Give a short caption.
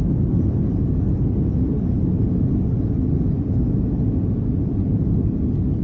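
Airbus A340-600 landing rollout heard from inside the cabin.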